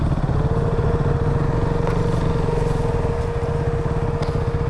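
KTM Duke's single-cylinder engine running steadily at trail pace. A steady whine joins about half a second in and holds.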